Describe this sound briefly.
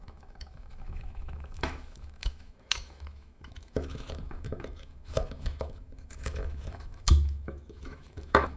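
Carving knife cutting and scraping hard black locust wood in short strokes, with small clicks and snaps as chips come away.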